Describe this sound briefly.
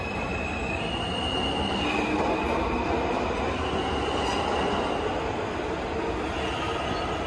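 R160 subway train accelerating: its electric propulsion whines up in pitch.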